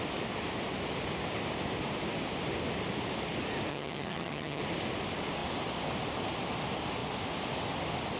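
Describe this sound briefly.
Whitewater river rapids rushing, loud and steady throughout.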